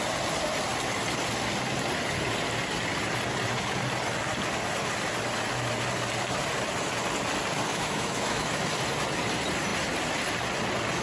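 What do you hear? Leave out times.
Electric model trains running on three-rail O gauge track: a steady rumble of wheels on the rails and motors, swelling and easing as the locomotives pass.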